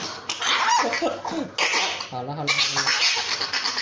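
Chihuahua in a cone giving a run of harsh, raspy cries, one after another, as it is held for an injection.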